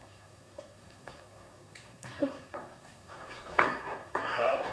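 Plates knocking, clattering and scraping on a table as two children push their faces into them to eat sweets without hands. There are a few faint clicks at first, then busier, louder knocks and rattles over the second half.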